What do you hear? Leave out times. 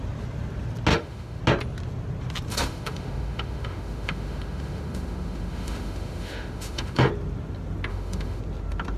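A wrench working the front brake caliper's mounting bolts.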